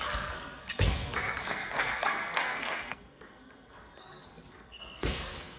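Table tennis rally: the celluloid-plastic ball clicking off rubber-covered bats and bouncing on the table, echoing in a large hall, with a loud thud about half a second in and another near the end.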